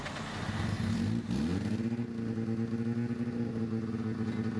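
Rotary engine running on Harley-Davidson motorcycle carburetors: unsteady and loud at first, then about a second and a half in the revs fall and it settles into a steady idle.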